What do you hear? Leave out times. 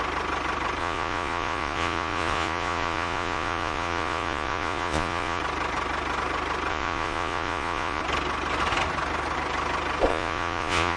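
Tractor diesel engine sound running steadily with a knocking beat, with a few faint clicks.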